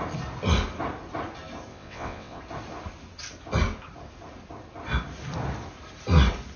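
A mare in labour grunting four times as she strains to deliver her foal, the last grunt the loudest.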